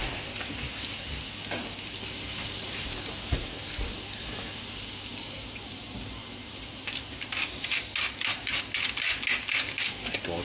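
Prawns sizzling faintly on a gas barbecue grill. From about seven seconds in comes a quick run of sharp, crunchy clicks, several a second and loudest near the end, as a hand grinder is twisted to season the prawns.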